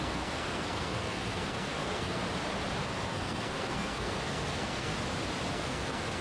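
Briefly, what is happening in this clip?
Waterfall cascading right beside the microphone: a loud, steady rush of falling water.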